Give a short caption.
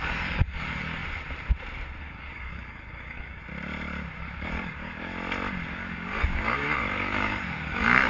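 Dirt bike engine revving up and dropping back again and again, heard from the rider's helmet camera.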